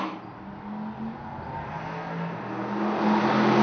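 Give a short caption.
Porsche Panamera 4S E-Hybrid's twin-turbo V6 engine running as the car drives past on a track, along with tyre and air rush.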